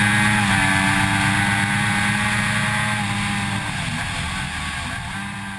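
2006 Triumph Daytona 675's three-cylinder engine running at steady high revs at track speed, with wind and tyre noise. There is a brief dip in the engine note about half a second in and another around three and a half seconds in, and the whole sound gradually fades away toward the end.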